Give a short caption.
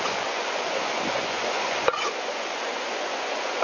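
Shallow forest stream running steadily.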